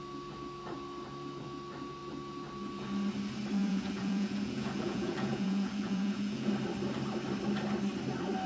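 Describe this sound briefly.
Prusa i3-style RepRap 3D printer running a print: its stepper motors whine in several steady tones that keep shifting pitch as the print head moves.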